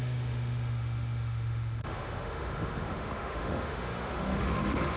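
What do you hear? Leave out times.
Van engines working their way up a dirt road, one vehicle after another.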